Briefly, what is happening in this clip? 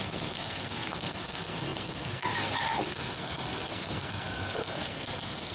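Potato and shallot roast sizzling softly in a non-stick pan, a steady quiet hiss.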